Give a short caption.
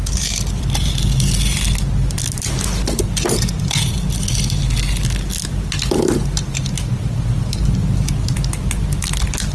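Snap-off utility knife blade cutting into dry bar soap.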